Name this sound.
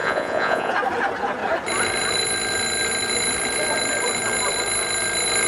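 alarm clock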